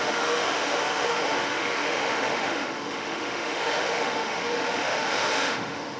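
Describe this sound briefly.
Wood lathe running while a hand-held turning tool cuts the spinning wooden blank: a continuous rasping, shearing noise over a faint steady motor hum, breaking off briefly a few times as the tool comes off the wood.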